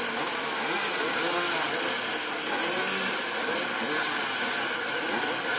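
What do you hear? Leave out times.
A full start gate of pre-1990 twin-shock motocross bikes, many engines revving up and down together and blipping the throttles while the riders wait on the line for the gate to drop.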